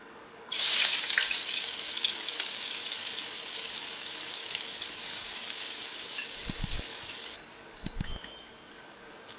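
Chopped shallots hitting hot oil in a nonstick pan: a loud sizzle starts suddenly about half a second in, slowly eases, and cuts off a couple of seconds before the end. Near the end, a few low thumps and short high-pitched tones.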